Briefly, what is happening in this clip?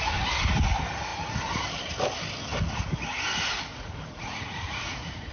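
Electric radio-controlled cars running on an off-road dirt track: tyres scrabbling and sliding on the dirt, with scattered knocks and scrapes.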